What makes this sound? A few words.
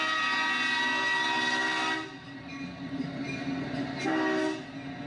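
train horn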